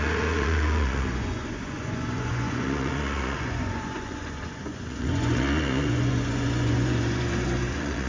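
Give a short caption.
Car engine pulling away and gathering speed.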